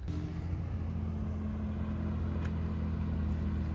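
A car engine idling close by, at a steady, even pitch throughout.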